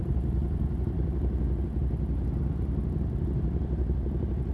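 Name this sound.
motorcycle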